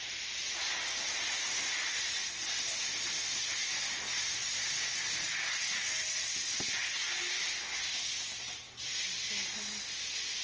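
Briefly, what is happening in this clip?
Samsung CLP-365W colour laser printer running a print job with a steady, hissing whir.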